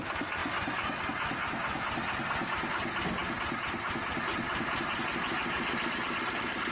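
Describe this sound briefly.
Kubota single-cylinder diesel stationary engine, fitted in a pickup truck's engine bay, running steadily with an even, rapid chug of firing strokes.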